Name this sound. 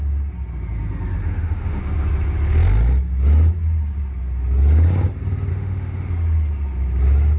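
tank engine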